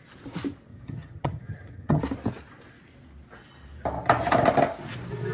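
Knocks and clatter of a plastic snake-rack tub being handled, with a sharp knock about two seconds in and a scraping rattle of plastic near the end.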